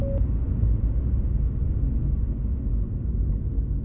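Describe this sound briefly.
Steady low rumble of a car driving, heard from inside the cabin: engine and road noise.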